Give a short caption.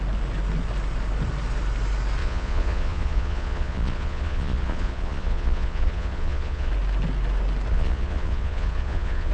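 Car driving on a wet expressway in rain: a steady low rumble of engine and tyres under an even hiss of rain and wet road.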